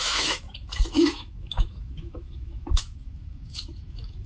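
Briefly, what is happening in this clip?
Close-miked chewing and mouth noises of someone eating rice and fried pork belly by hand, a steady run of small wet clicks and smacks.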